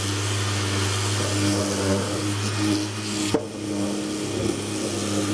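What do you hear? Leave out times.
Random orbital sander running on a hickory handle blank: a steady motor hum with the hiss of the abrasive on the wood.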